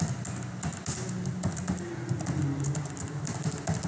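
Computer keyboard being typed on: a quick, irregular run of key clicks, with one louder keystroke about a second in, as a password is typed in.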